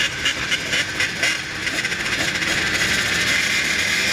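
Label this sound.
motorcycle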